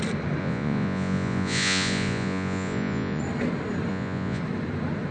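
Bus engine running at low speed amid street traffic, with a short, loud hiss of air brakes about one and a half seconds in.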